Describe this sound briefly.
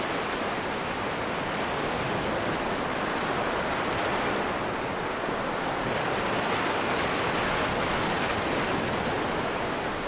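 Ocean surf.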